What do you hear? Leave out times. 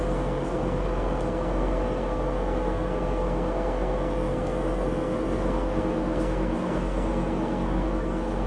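Singapore MRT train braking into a station.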